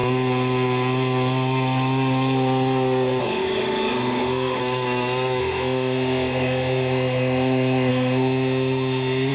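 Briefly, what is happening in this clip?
Radio-controlled model airboat's motor and propeller running at a steady pitch, dropping slightly a few times.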